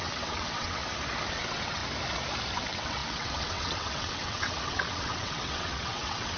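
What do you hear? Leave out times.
Steady rush of running water, with a few faint ticks.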